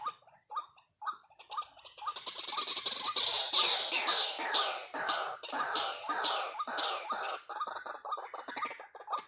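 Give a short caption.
White-breasted waterhen calls.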